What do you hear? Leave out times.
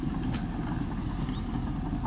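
Steady engine running sound for a toy RC crawler bulldozer.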